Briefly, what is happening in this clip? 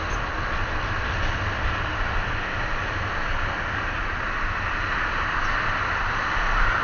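Wind and rolling noise picked up by a helmet-mounted camera while cycling.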